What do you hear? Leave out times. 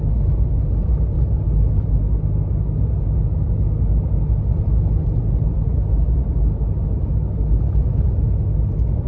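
Steady low rumble of a vehicle driving along a paved road, engine and tyre noise heard from inside the cabin.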